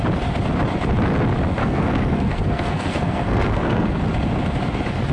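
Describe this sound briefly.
Passenger train running at speed, heard at an open carriage window: a steady loud rumble of wheels on rail with rushing air, and a faint steady whine above it.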